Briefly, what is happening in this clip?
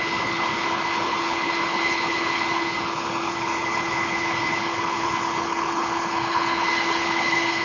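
Small handheld hot-air blower running steadily, a whir of rushing air with a steady motor whine, held on hook-and-loop strips to soften their adhesive.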